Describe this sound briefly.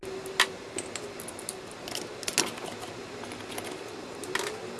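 Hand tools and metal parts clicking and knocking against an outboard powerhead as bolts are fitted, with sharp single knocks throughout.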